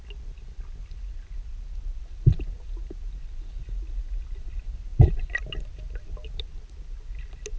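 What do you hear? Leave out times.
Underwater sound picked up through a diver's camera housing.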